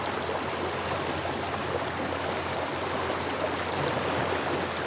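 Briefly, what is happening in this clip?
Steady rush of a small river's current flowing over a riffle, with a few faint light clicks now and then.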